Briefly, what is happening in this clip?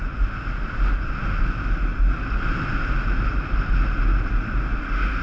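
Wind buffeting the microphone and skis hissing and scraping over packed, groomed snow during a downhill run.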